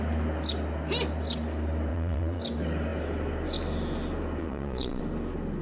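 Small birds giving short high chirps about every second, over a steady low rumble.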